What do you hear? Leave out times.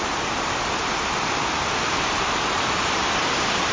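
Heavy ocean surf breaking, a steady rush of whitewater noise.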